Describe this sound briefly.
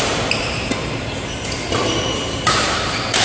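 Badminton rackets striking shuttlecocks, a string of sharp cracks at uneven intervals from this and neighbouring courts, each ringing briefly in a large hall.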